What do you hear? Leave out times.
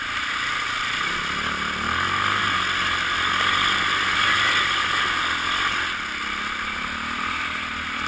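Trail motorcycle engine ticking over while waiting.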